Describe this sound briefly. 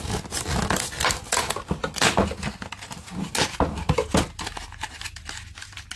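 Toy packaging being torn open and crinkled by hand: a busy run of crackles and rips.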